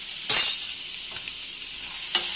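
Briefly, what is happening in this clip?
Chickpeas frying in a kadai on a gas stove: a steady sizzling hiss, with a few sharp knocks, the loudest one late on.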